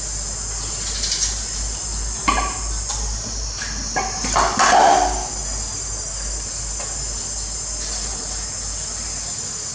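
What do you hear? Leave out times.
A plastic plate and a plastic baby bottle knock and clatter on a tiled floor as a young monkey handles them, in scattered single knocks and two bunches of rapid clatters. Under them runs a steady high-pitched drone of insects.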